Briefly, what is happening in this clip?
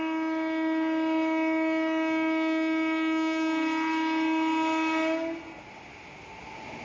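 WAG-7 electric locomotive's horn: one long steady blast.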